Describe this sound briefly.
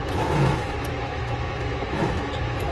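A few faint clicks and scrapes from hands turning the slip nut on a chrome sink drain pipe, over a steady low hum.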